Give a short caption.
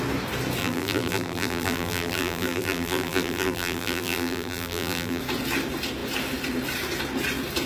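Hand milking a cow: quick, repeated squirts of milk from the teats streaming into a pail of milk.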